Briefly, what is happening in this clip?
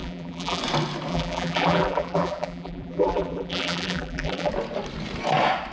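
Hard plastic LEGO Technic pieces clattering and clicking as they are handled and pushed together, with a few sharper knocks.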